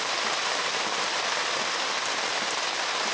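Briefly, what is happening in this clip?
Steady rain falling, an even hiss with a few separate drops ticking now and then.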